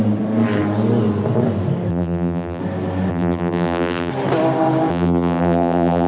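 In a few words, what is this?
race car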